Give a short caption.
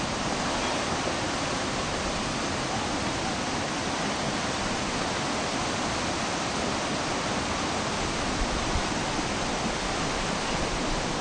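Flood-swollen river of muddy brown water rushing past in a steady, unbroken rush of noise: the river in spate after heavy rain.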